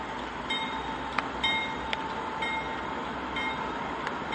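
CSX GE diesel locomotive rumbling past at the head of a hopper train, with a bell ringing about once a second and a steady high tone over it.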